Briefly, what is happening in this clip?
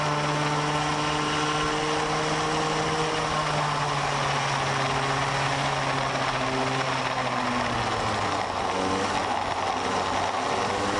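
A bambino go-kart's small two-stroke engine at racing speed. It climbs to a steady high pitch and holds it.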